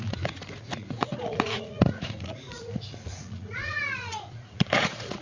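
A high, wavering vocal call that rises and then falls, about a second long, past the middle, with a shorter one earlier. Knocks and rubbing from a handheld tablet being moved run underneath.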